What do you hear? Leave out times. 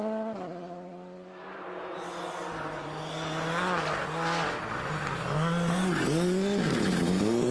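Rally cars, among them a Volkswagen Polo R5 and a Ford Fiesta R5, driving hard on a snow stage one after another. Their turbocharged four-cylinder engines rev high, and the pitch climbs and drops again and again as they change gear and pass by.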